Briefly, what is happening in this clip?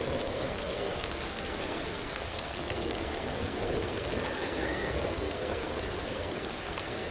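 Waterfall.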